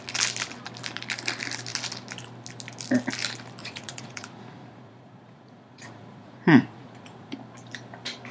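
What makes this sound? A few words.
plastic wrapper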